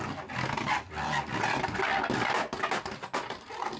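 Beyblade Burst spinning top (Solar Sphinx S5) whirring and grinding as it spins and travels across a plastic Beyblade stadium floor, with a few sharper clicks. The sound fades near the end as the top loses speed.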